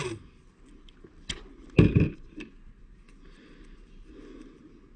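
Masking tape pulled off its roll with a short ripping sound, then handling noises: a sharp click about one and a half seconds in and a louder knock about two seconds in.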